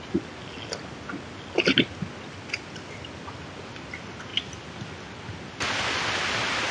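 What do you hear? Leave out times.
Sounder of wild boar rooting and wading in a muddy wallow.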